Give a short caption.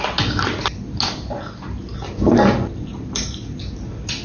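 Close-up chewing and wet mouth smacks of someone eating pickled deboned chicken feet: short sharp clicks scattered throughout.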